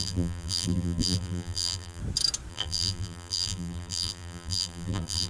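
Ratchet spanner being worked in short, even strokes, a burst of pawl clicks about twice a second, over low knocking from hands and tool.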